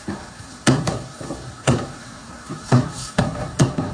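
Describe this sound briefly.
Sheets of phyllo pastry being laid and pressed into a metal baking tray.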